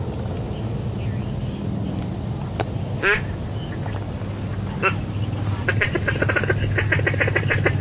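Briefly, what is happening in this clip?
Hand-held duck call blown to imitate quacking.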